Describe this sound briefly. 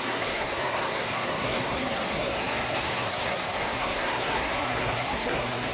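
1934 Lionel tinplate work train running on its track: the electric motor whirs and the wheels rattle over the rails in a steady noise, with a low steady hum underneath.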